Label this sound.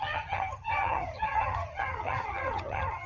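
dog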